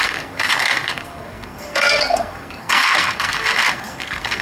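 Ice cubes tipped from a bag into a glass pitcher of lemonade, clattering and clinking against the glass in several bursts.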